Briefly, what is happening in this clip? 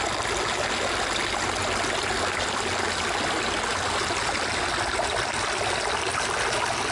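Shallow creek water running and trickling over rocks in a steady rush.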